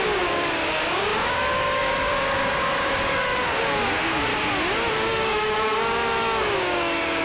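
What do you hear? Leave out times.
FPV racing quadcopter's electric motors and propellers whining in flight, the pitch rising and falling again and again with the throttle.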